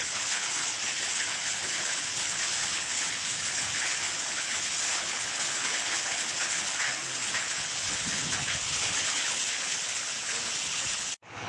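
Heavy rain mixed with small hail beating down on paving: a dense, steady hiss with faint scattered ticks. It cuts off suddenly near the end.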